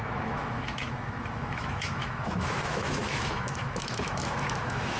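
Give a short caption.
Light clicks and taps of small plastic toy pieces, a toy grill and its grate, being handled and pressed together.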